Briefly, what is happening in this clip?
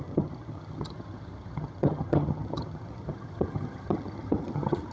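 Aerial fireworks bursting in quick succession.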